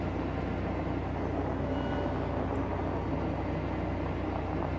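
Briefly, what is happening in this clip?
Car engine and tyre noise heard from inside the cabin while driving, a steady low rumble.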